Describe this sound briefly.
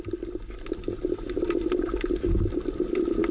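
Muffled underwater sound from a submerged camera: water rushing and bubbling, with a steady low hum through most of it and a few dull thumps.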